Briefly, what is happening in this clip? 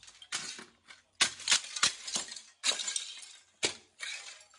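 Model cars being crushed under platform high-heeled boots on a tiled floor. Repeated stomps crunch and crack the plastic, and loose fragments clink and scatter over the tiles. The stomps come in rapid runs, with short breaks.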